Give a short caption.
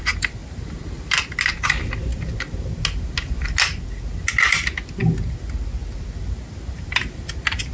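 Die-cast toy cars being handled.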